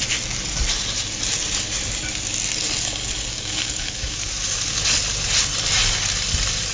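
Flour-dusted diced beef sizzling as it sears in a hot cast iron tagine base, a steady frying hiss with small crackles. A wooden spatula stirs and turns the pieces.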